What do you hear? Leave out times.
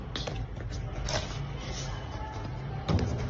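White cardboard packaging being handled: the folded paper sleeve of a watch band box rustling and scraping as it is opened, with scattered light taps and clicks.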